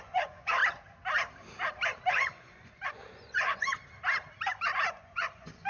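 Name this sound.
dog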